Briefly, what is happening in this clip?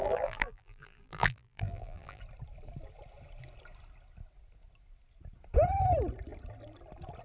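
Underwater sound picked up by a camera in a waterproof housing: about six short, muffled, voice-like cries, each rising and falling in pitch, from divers calling out through their snorkels, over a steady low water rumble.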